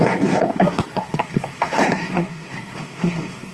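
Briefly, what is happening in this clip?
Handling noise from a phone being gripped and moved close to its microphone.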